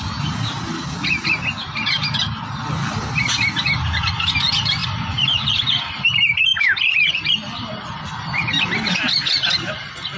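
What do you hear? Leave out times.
Small songbirds chirping and twittering in quick runs of short high notes that come in bursts.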